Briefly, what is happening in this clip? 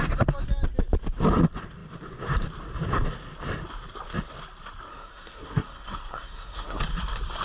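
Water sloshing and splashing as people wade through a shallow, muddy river.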